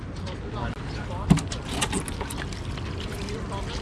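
Steady wind rumble on the microphone with light water splashes and faint voices. One sharp thump about one and a half seconds in, as the rider jumps onto the hydrofoil board launched from the dock.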